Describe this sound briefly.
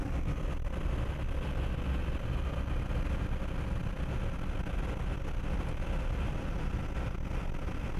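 Steady engine and road noise heard from inside a moving vehicle's cab at highway speed: a deep, unbroken rumble with a few faint steady tones above it.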